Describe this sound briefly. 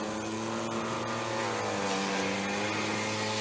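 MotoGP race bikes' engines on the race feed, running at high revs.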